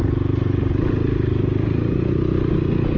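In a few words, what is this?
motorcycle engine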